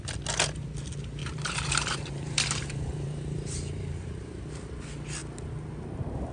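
Toy cars being handled, with a run of sharp clicks and short scrapes as they knock and rub against each other and the ground over a steady low hum. The clicks thin out in the last couple of seconds.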